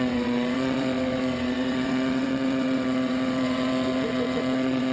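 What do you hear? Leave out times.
Snowmobile engine under throttle while climbing through deep snow. It revs up and down in a run of quick surges.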